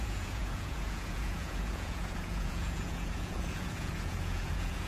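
Steady outdoor background noise: an even hiss over a low rumble, with no distinct event.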